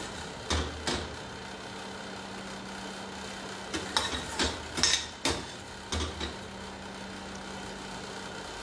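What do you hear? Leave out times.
Steel spoon knocking, clinking and scraping against a stainless steel pan as mango pieces are tipped into simmering milk payasam, in irregular clusters of sharp knocks. A steady low hum runs underneath.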